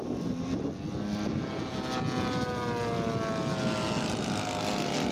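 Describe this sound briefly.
Engines of large-scale radio-controlled P-47 Thunderbolt model aircraft running at high power on the takeoff run and in flight. Their pitch rises and falls as the models pass.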